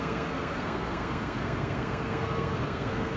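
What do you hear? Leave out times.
Ship's engine-room machinery running: a loud, steady mechanical din with a constant mid-pitched hum through it.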